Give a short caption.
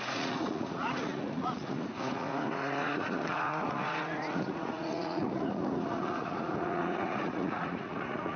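Engines of BMW cup race cars running as the cars drive through a coned sprint course, heard from trackside.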